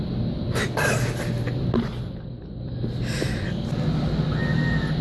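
Two sharp clicks about a second apart, the second louder, as a dollar bill is fed into a snack vending machine's bill acceptor, then a steady low machine hum.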